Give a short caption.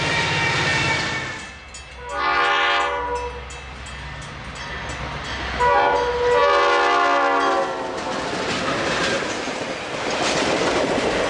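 Metra bilevel commuter coaches passing at speed: a steady rumble and clatter of wheels on the rails.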